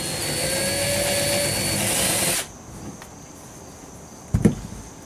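Cordless drill boring a small pilot hole into a boat's fiberglass gel coat, running steadily for about two and a half seconds and then stopping abruptly. A single sharp knock follows near the end.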